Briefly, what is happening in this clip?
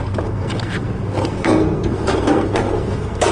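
Irregular clicks, knocks and rustles as a hand handles a plastic food bowl inside a wire guinea pig cage lined with wood litter, over a steady low hum.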